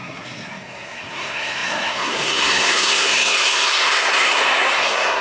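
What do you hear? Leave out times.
Radio-controlled model Tornado jet flying past, its engine giving a steady high whine that drifts in pitch.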